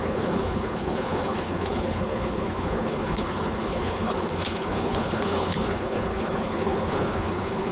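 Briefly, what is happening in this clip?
Steady hum and rush of an electric box fan running, with a few faint clicks from handling food on a plate.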